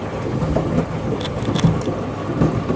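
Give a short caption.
Miele W1 front-loading washing machine during its first rinse. A steady rush of water entering and spraying into the drum.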